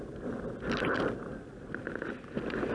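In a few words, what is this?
water splashing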